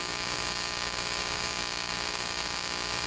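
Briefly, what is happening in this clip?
Steady electrical mains hum with many overtones under an even hiss, unchanging throughout and with no other sound. This is the background noise of a transfer of silent film footage.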